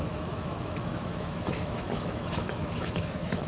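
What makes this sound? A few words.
engine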